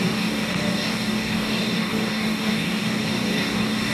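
Steady electrical hum with hiss, the background noise of the recording, with one faint tick under a second in.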